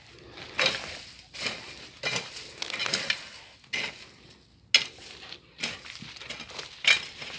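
A long-handled hand tool chopping and scraping through weeds and dry soil in a series of irregular strokes, roughly one a second, with the rustle of vegetation being torn and dragged.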